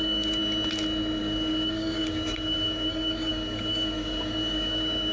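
Radio-controlled scale Hitachi 870 excavator running, its electric motors giving a steady high whine as the boom and bucket move, with a few sharp clicks.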